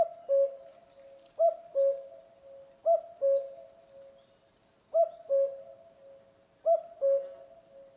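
Common cuckoo calling its two-note "cuck-oo", a higher note falling to a lower one. The call comes six times at about one-and-a-half-second intervals.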